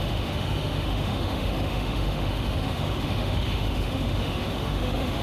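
Steady engine rumble and road noise heard from inside a vehicle.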